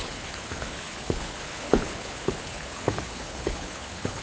tip tap on the wooden platform
Santa Maria dello Spasimo, former church, 21/03/2009